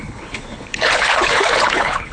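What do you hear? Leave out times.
Water splashing and sloshing in loud, noisy bursts.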